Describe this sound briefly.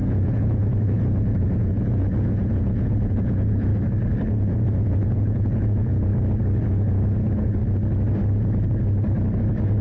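Motorcycle engine idling steadily with an even low hum, unchanged in level, while the rider gets ready to move off.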